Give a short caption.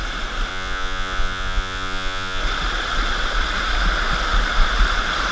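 Steady rush of river whitewater heard from a raft running a rapid, with a deep rumble underneath that swells slightly a couple of times.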